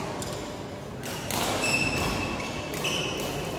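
Ambience of an indoor badminton hall between rallies, with two short high squeaks, about one and a half and two and a half seconds in.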